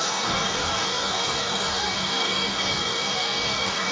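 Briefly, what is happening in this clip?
Steady jet engine noise heard from inside a fighter cockpit, a rushing roar with a high turbine whine.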